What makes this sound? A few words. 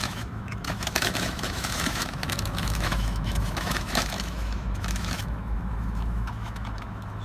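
chewing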